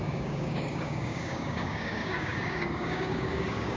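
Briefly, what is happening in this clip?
Road traffic noise from passing cars and minibuses.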